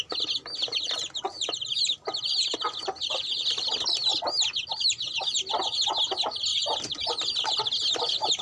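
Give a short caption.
A flock of young chicks cheeping continuously, many high-pitched peeps overlapping, with a rapid patter of short clicks as they peck and scratch at food in a plastic tray.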